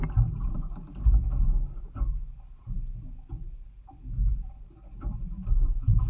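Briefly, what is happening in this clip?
Wind buffeting the microphone and water slapping against the hull of a small boat at sea, in uneven rumbling swells.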